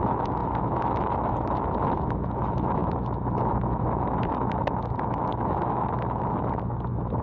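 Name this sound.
boat motor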